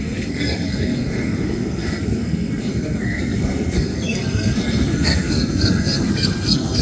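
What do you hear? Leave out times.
Birds chirping.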